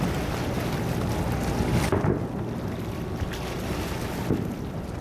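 Distant firework shells bursting as dull booms that roll and echo, the loudest about one and a half seconds in and a weaker one near the end, over a steady low background rumble.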